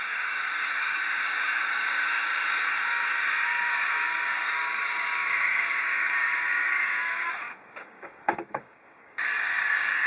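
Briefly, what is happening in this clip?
Instyler rotating-barrel hot styler running, its spinning barrel and bristles whirring steadily through a section of hair.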